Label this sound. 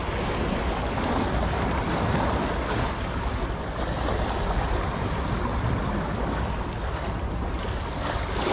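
surf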